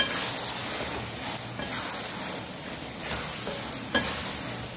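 Spatula stirring fried cauliflower florets through thick, sizzling Manchurian sauce in an alloy kadai over a high flame, with a few sharp clicks of the spatula against the pan.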